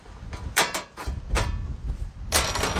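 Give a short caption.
Pliers bending and breaking knockout tabs out of a steel electrical panel cover: sharp metallic clicks and snaps, a few at a time.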